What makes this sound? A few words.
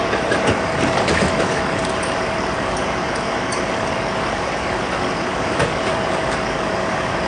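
traffic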